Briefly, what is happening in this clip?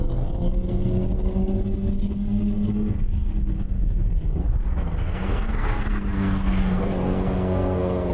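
Classic Mini race cars' BMC A-series four-cylinder engines running hard through a hairpin. The engine note rises and falls repeatedly as the cars lift off, change gear and accelerate away.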